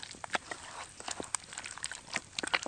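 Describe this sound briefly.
Hands kneading raw chicken drumsticks in thick egg-and-flour batter in an enamel bowl: irregular wet squelching and sticky smacks as the meat is squeezed and turned.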